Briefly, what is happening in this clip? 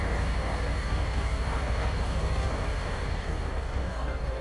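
2019 Harley-Davidson Low Rider's Milwaukee-Eight V-twin engine running at low road speed, heard from the rider's seat.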